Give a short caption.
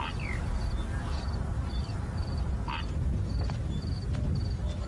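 Savanna field ambience.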